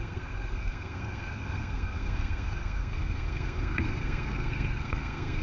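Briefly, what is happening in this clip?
Motorbike riding along a rough road: steady engine and wind rumble on the camera, with several sharp knocks as it jolts over bumps and potholes.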